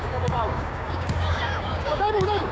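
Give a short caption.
Steady outdoor background noise.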